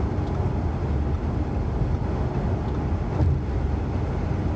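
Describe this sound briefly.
A car's road and engine noise heard from inside the cabin while driving: a steady low rumble from tyres and engine, with a faint steady hum above it.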